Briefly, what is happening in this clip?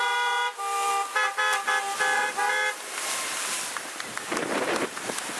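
Hurricane wind buffeting the microphone over breaking surf, rising and falling in gusts.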